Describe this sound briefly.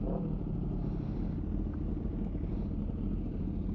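Yamaha R6's inline-four engine running steadily while riding, under heavy wind rush on the helmet microphone.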